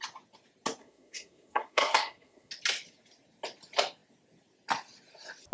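Packaging crinkling and crackling in short, irregular bursts as it is picked open by hand. There is a single sharp knock near the end.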